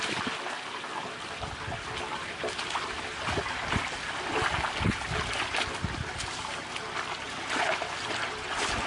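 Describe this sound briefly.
A straw broom sweeping water across a wet concrete floor in repeated swishing strokes, over water running from a hose.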